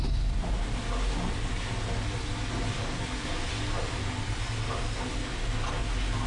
Universita deligi Studi, Milan, miniature elevator
a ride with a very small elevator, max 2 people could fit in there, i went up to the 2nd floor and back down
Milan, Italy